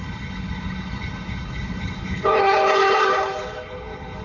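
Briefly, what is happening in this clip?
Air horn of CSX GE diesel locomotives on a light engine move, sounded for a grade crossing as they approach: about seven blasts, long and short.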